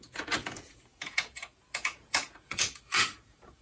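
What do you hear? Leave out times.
Irregular clicks and knocks of a washing machine's plastic door-frame parts and retaining clips being worked apart by hand.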